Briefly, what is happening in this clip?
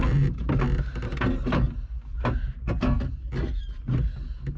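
Clicks, knocks and rattles of a John Deere 4640 tractor's dash cover being pushed and worked by hand into place around the instrument panel, over a steady low hum.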